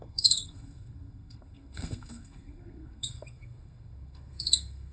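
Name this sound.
tamarin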